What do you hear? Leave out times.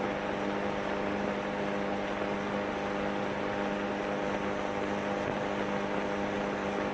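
Steady hum and hiss of a worn early-talkie soundtrack, with three faint clicks of crackle and no voices.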